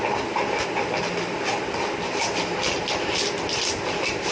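Scissors cutting into the packing tape and cardboard of a parcel: faint, scattered snips and crackles, more frequent in the second half.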